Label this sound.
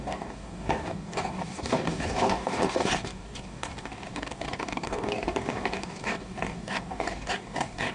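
scissors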